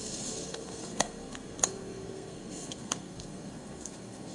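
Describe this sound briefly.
Cosmetic powder jars and their screw caps clicking and tapping as they are opened, handled and set down on a table: scattered sharp clicks.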